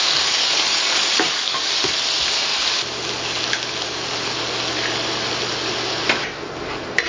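Bitter melon, tomatoes and spinach sizzling in hot oil in a nonstick frying pan while a spatula stirs them, with a few light clicks of the spatula against the pan. The sizzle drops a little about two and a half seconds in and again near the end.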